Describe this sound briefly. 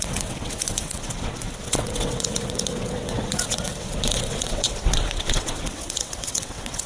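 Untreated dry hay burning, with faint, irregular sharp crackles over a soft hiss.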